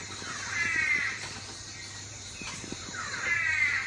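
A bird calling twice, about two and a half seconds apart, from a wildlife documentary playing on a television's speakers.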